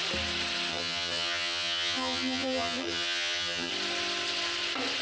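Spice paste sizzling in hot oil in a steel kadai, stirred and scraped with a metal spatula. A few sharp clicks of the spatula against the pan, the loudest about five seconds in.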